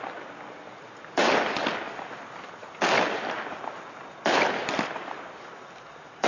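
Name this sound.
fireworks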